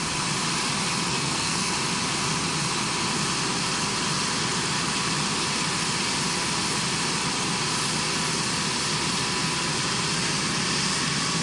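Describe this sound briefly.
Sikorsky S-70B-2 Sea Hawk helicopter running on the ground with its rotors turning: a steady turbine whine over the rotor noise.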